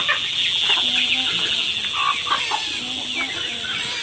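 Backyard chickens clucking, many short calls overlapping, as they crowd around to peck at scattered feed.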